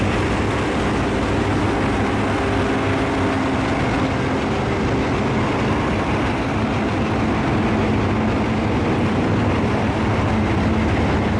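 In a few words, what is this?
freight train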